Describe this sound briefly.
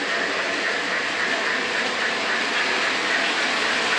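O gauge model freight trains running on three-rail track: a steady rolling rumble of wheels and motors.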